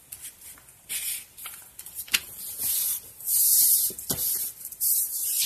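Sheet of paper rustling and sliding on a desk as it is handled for folding, in short bursts starting about half a second in, with two sharp ticks among them.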